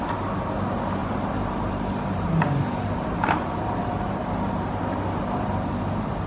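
Steady background hum and noise, with two light knocks on a plastic cutting board about two and a half and three and a half seconds in.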